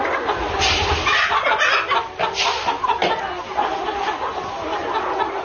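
A large flock of country (naati) chickens clucking and calling over one another, loudest around the middle with several sharp calls close together.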